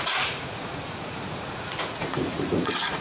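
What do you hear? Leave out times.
Socket ratchet working the bolts on the clutch assembly, clicking in scattered bursts with a few metallic clinks.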